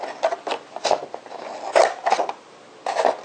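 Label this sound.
scissors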